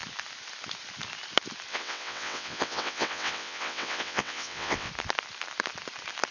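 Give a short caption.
Light rain falling: a steady hiss with many sharp, irregular drop impacts close by.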